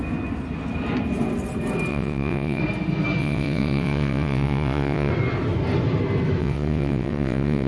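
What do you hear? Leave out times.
An aircraft passing overhead.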